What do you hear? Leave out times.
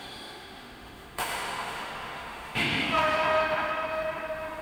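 Badminton rally: rackets hitting a shuttlecock at irregular intervals, each stroke a sharp pock with a short ringing ping from the strings, echoing in a large hall.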